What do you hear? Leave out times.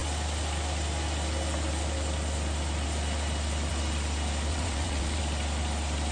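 Band sawmill machinery running steadily with a deep hum.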